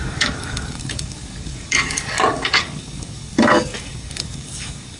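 Wood fire in a fireplace crackling, with a handful of sharp pops and snaps, the loudest a little over three and a half seconds in.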